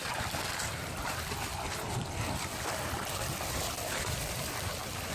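Wet slaps, clicks and rustles from a wicker basket of freshly caught small puti (punti barb) fish being handled and stirred by hand. The short sharp sounds come irregularly over a steady low rumble, with the sharpest slap a little under four seconds in.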